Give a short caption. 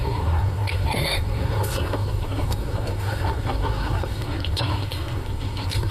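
Close-up eating sounds.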